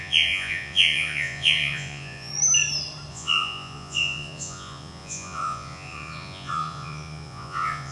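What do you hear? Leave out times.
Several birds calling together.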